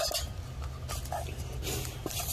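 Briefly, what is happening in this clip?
Canvas pouch rustling and a metal camp cup or pot clinking and scraping as it is pulled out and handled.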